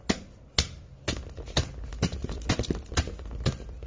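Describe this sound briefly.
A pestle pounding dry soil clods in a metal basin.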